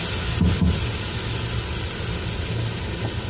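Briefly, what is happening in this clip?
Chopped mushrooms and onions sizzling in a hot wok, stirred with a wooden spatula that knocks and scrapes against the pan now and then.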